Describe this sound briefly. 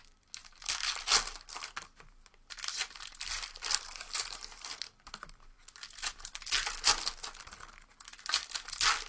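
Foil trading-card pack wrappers being torn open and crinkled by hand, in irregular bursts of rustling with short pauses between.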